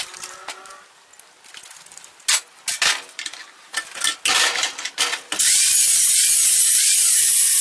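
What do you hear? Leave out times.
Angle grinder with a thin cut-off disc cutting through the excess end of a steel bolt clamped in a bench vise.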